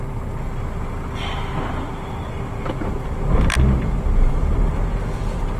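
A car driving, heard from its dashcam, with steady road and engine noise, then one sharp crash of impact a little under three and a half seconds in, typical of a collision, followed by a low rumble.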